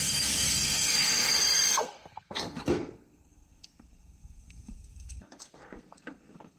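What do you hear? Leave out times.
Handheld pneumatic tool on an air hose running in bursts, its whine dipping and rising in pitch as it is loaded.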